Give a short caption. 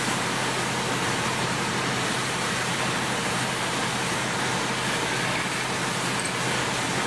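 Fire engine running steadily with its pump engaged to supply the hose line: a constant rushing noise over a low, even hum that does not change.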